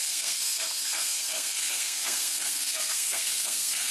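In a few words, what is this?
steam locomotive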